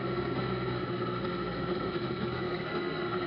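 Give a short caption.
Kawasaki ZZR1400's inline-four engine running under way.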